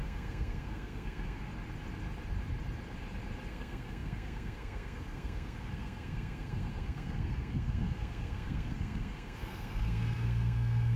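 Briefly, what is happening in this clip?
Diesel train engines idling with a low rumble.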